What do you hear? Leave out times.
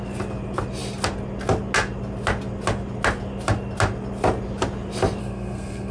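Kitchen knife chopping mushroom stems on a cutting board.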